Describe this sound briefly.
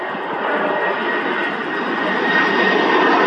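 Boeing 767 freighter's twin jet engines at approach power as it comes in to land, growing louder as it nears. A steady high whine sits over the broad rush of the engines.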